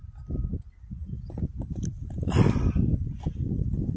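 Wind buffeting the microphone with camera handling noise: an irregular low rumble of small thumps, with a louder gust about two and a half seconds in.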